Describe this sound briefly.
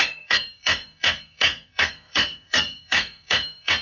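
Ball-peen hammer striking the steel nail heads that pin an axe head to its wooden haft, peening them over to look like rivet heads.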